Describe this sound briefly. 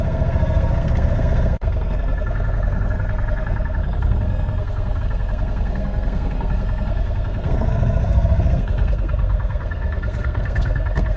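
Fishing boat's engine running steadily close by, a loud low drone whose pitch shifts a little a few times.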